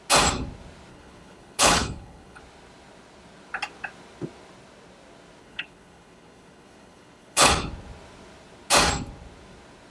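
Hammer blows on a staking punch, driving metal of the receiver end plate into a castle nut's notch to stake it: a light tap, then five sharp metal-on-metal strikes, two close together and three more after a pause, with small clicks of the punch between.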